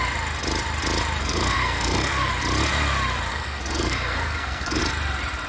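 Yamaha YBR 125's single-cylinder four-stroke engine idling steadily, running on a swapped-in STX 125 carburetor. Over it, a falling chirp repeats about twice a second.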